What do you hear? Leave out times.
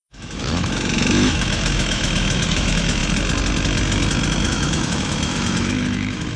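2017 KTM 150 XC-W two-stroke dirt bike engine running at a steady idle, heard close up from the rider's seat.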